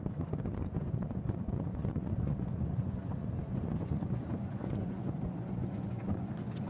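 Wheeled dog cart rolling along a dirt trail behind a running sled-dog team: a steady low rumble with many small clicks and rattles, and wind on the microphone.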